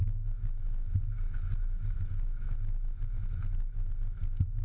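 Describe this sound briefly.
Off-road vehicle driving slowly over a rocky, muddy trail, heard from a camera clamped low on its rock slider beside the front tyre: a steady low rumble of the running vehicle.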